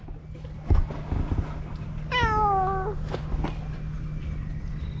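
A cat meows once, about two and a half seconds in: one call a little under a second long, sliding slightly down in pitch. A sharp knock, the loudest sound, comes about a second in.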